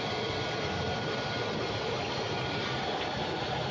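Homemade used-oil burner stove running with its electric blower on: a steady rush of forced air and flame. A small click sounds just after the start.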